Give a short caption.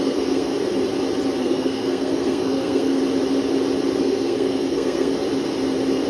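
Electric vacuum cleaner running steadily: an unchanging motor hum over a constant rushing noise.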